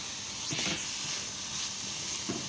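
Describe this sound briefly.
Sliced onions and spice powders sizzling in oil in a kadai as they are sautéed, with a few spatula scrapes as they are stirred.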